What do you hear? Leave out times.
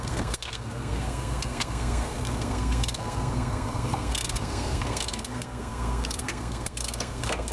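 A hand ratchet breaking loose the cylinder head bolts on an LS3 V8, with scattered metallic clicks and clinks from the ratchet and socket, some in quick runs, over a steady low hum.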